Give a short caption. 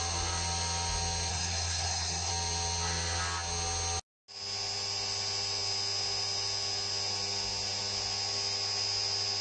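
CNC mill spindle running with a small end mill cutting a pocket in a billet aluminium engine case, a loud steady whine with several fixed tones.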